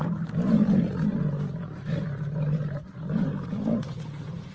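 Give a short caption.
Lionesses growling in a fight.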